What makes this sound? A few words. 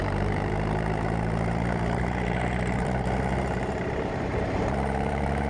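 tractor engine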